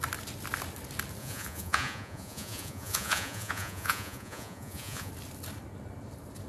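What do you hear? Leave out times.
Dry sand-cement chunks and dusty powder being crushed and rubbed between fingers: gritty crumbling with scattered sharp crunches and snaps.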